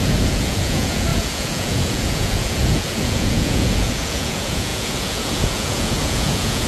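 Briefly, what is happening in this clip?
Steady rushing roar of a waterfall pouring into a rock pool.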